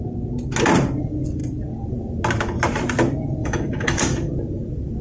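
Mechanical clicks of a TEAC V-377 cassette deck's transport buttons being pressed, a series of short separate clicks over a low steady hum, with a sharper snap about four seconds in as the cassette compartment door is pushed.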